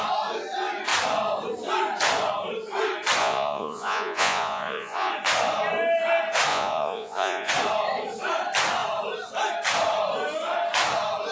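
A large crowd of men beating their chests (matam) in unison: sharp open-hand slaps on bare chests, nearly two a second, with the crowd's voices chanting in time between the strikes. About halfway, one voice holds a long note over the rhythm.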